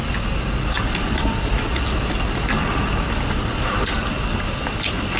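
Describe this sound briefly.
A metal spoon scraping and scooping soft filling out of a hollowed, round bread, with a few sharp clicks of the utensil against the crust over a steady low hum.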